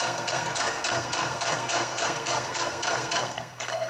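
Domestic electric sewing machine stitching slowly, its needle mechanism ticking evenly at about three to four stitches a second over a low motor hum. The stitching stops a little before four seconds in.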